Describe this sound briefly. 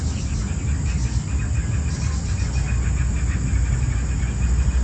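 Outdoor dusk ambience: a steady high insect drone with crickets chirping, over a constant low rumble.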